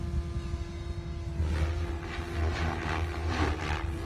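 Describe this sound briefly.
Electric radio-controlled helicopter (Goblin 570 Sport, Xnova brushless motor on 6S) in flight. Its motor and drivetrain give a steady whine, and the rotor-blade noise swells loudly several times as it manoeuvres.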